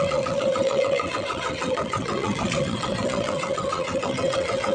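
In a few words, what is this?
boat engine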